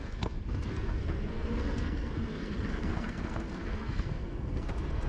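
Mountain bike speeding down a dirt trail: a steady rush of wind on the chest-mounted camera's microphone over the rumble of tyres on dirt, with a few sharp rattles from the bike.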